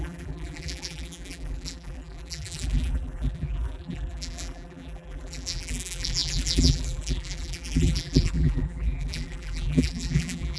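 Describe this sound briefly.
Saffron finches (canário-da-terra) exchanging thin chirps and calls in a territorial standoff.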